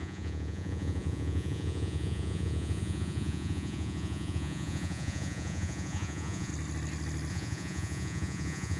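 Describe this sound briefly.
1930s White Superpower truck tractor engine idling steadily, running for the first time in 30 years.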